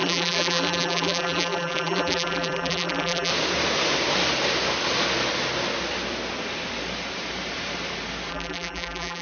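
Wind and water rushing past a Sea Hunt boat under way, with a low engine hum early on, all of it fading gradually as the boat slows down.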